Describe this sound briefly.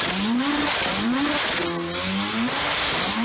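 Turbocharged Yamaha jet ski engine running steadily.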